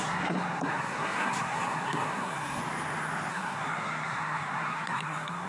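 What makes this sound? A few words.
liftgate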